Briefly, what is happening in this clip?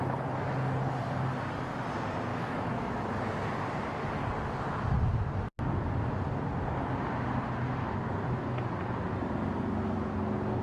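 Steady freeway traffic noise: passing cars and trucks with a low engine hum underneath.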